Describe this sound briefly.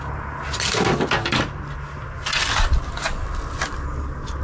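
Long-handled shovel scraping and scooping dirt and stones from rubble.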